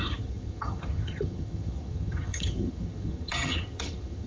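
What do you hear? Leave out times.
Hand squishing and kneading thick, glossy slime: irregular soft wet squelches with sticky clicks and pops as the slime pulls off the fingers.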